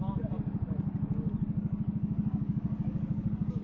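A small boat's engine running steadily underway, with a fast, even chugging beat and a low hum.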